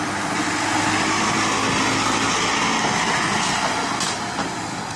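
A Volkswagen Red Cross ambulance van driving past, its engine and tyre noise swelling as it goes by about one and a half seconds in and fading as it drives off, with a brief sharp click near the end. No siren sounds.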